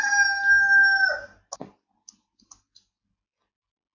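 A long, steady animal call that falls away about one and a half seconds in, followed by a few faint clicks.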